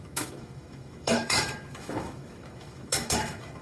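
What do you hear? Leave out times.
Eggs being cracked against the rim of a stainless steel mixing bowl.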